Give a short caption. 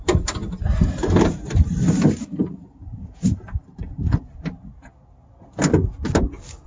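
Irregular clicks, knocks and scraping of metal parts inside a car door as the door handle's bolts are fitted by hand.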